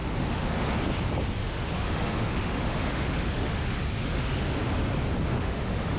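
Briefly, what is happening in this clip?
Strong typhoon wind buffeting the microphone in a steady low rumble, over the rush of heavy surf breaking on the beach.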